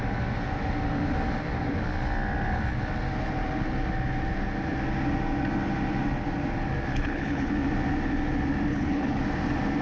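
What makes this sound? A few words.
dirt bike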